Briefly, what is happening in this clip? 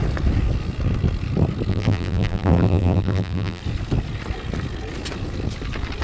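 Orbea Rise electric mountain bike rolling down a loose, stony dirt trail: tyre crunch over gravel and rocks with rattles and knocks from the bike over the bumps, and wind noise on the microphone.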